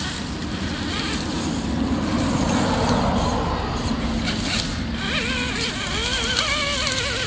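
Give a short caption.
Small electric motors and geartrains of radio-controlled scale crawler trucks whining, the pitch rising and falling as the throttle changes.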